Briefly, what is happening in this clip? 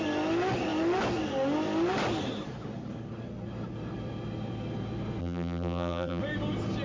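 Drift car's engine heard from inside the cabin. It revs up in a few rising sweeps.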